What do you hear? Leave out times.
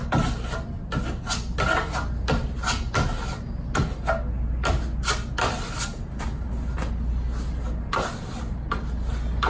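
Metal plastering trowel scraping and rubbing wet black Venetian plaster (marmorino) across a sample board in quick, irregular strokes.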